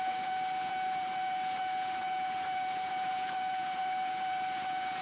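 Railway level-crossing warning alarm sounding one steady, unbroken high tone, over the low rumble of a KAI diesel locomotive rolling slowly past.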